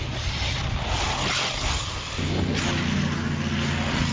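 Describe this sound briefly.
Large brushless electric RC truck running hard across loose dirt: the motor pitch shifts with the throttle over a continuous hiss of tyres and wind on the microphone.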